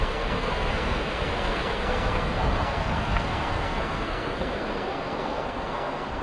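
Incoming tide flowing fast over rocks and sand: a steady rushing wash of moving seawater, easing slightly toward the end.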